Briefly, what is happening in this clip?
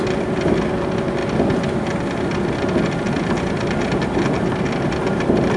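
Running noise of a JR East Jōetsu Line electric train heard from inside the passenger car: a steady rumble of wheels on rails, with a faint steady hum underneath and occasional small clicks from the rail joints.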